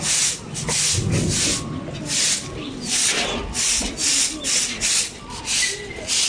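Steady rhythm of scratchy swishing strokes, about two a second.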